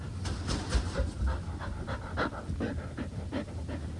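Border Collie panting: a run of quick, faint breaths beginning about half a second in.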